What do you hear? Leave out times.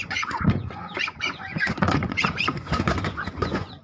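Muscovy ducklings peeping in a nest box as they are gathered by hand.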